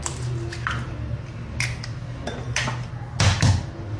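Eggs being cracked into a plastic mixing bowl: a few light clicks of shell, then two sharp taps of an egg against the bowl about three and a half seconds in, over a low steady hum.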